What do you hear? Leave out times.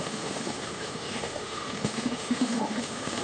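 Water running from a kitchen tap into a sink, a steady hiss, with a few light knocks.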